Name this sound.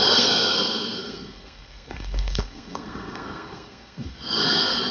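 breathing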